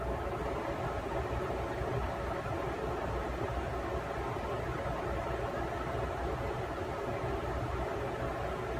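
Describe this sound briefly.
A steady, low-level mechanical hum, unchanging throughout.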